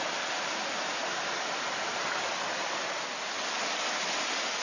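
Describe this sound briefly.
Fast-flowing mountain water rushing and splashing over stones in a stream and an irrigation channel: a steady, loud rushing whose tone shifts abruptly several times.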